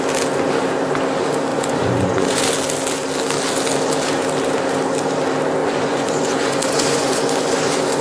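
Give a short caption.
A paratha frying in oil on a non-stick tawa over an induction cooktop.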